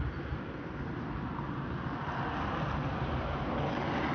Soundscapes > Urban
voice 13 14-11-2025 car
Car, vehicle, CarInTampere